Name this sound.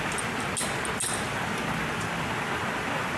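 clinks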